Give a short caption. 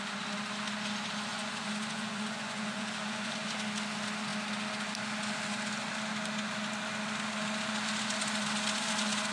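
Claas Jaguar 970 self-propelled forage harvester chopping maize, its engine and chopper making a steady drone, with the John Deere tractor hauling the silage trailer running alongside.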